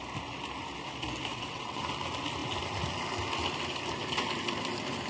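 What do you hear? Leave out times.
Model railway trains running on the layout: a steady whirr of small electric motors and wheels rolling on the rails, with scattered light clicks.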